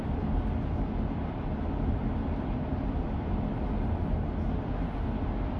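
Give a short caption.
Inside a Mercedes-Benz eCitaro battery-electric bus on the move: a steady road and tyre rumble.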